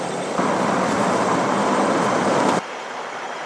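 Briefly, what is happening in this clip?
Vehicle driving on a snow-covered road.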